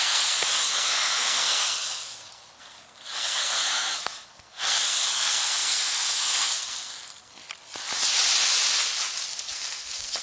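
Dry fallen leaves rustling and crunching as a small dog bounds and burrows through a leaf pile, in about five bursts of a second or two each.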